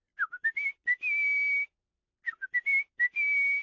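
Whistling of a short tune. A few quick notes dip and then climb into one long held high note, and the phrase is whistled twice.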